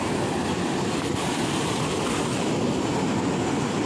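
Sea surf washing and breaking over shoreline rocks: a steady, loud rushing of foaming water.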